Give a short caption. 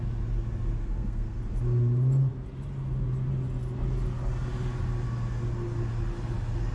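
Chevrolet Camaro engine in slow town driving, a steady low drone.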